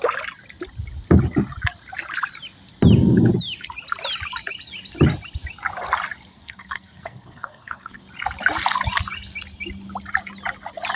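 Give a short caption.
Kayak paddle blades dipping into calm water and pulling through, with irregular splashes and water dripping and trickling off the blades between strokes.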